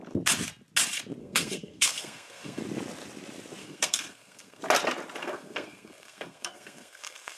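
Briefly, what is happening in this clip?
A stiff paper sack of dry concrete mix handled and emptied into a post hole: irregular sharp crackles and rustles of the paper bag, with the dry mix sliding and pattering into the wet hole.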